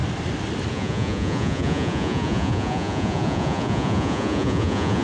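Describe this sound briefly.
Small sea waves breaking and washing over the sandy shallows in a steady, hissing wash that gradually grows louder.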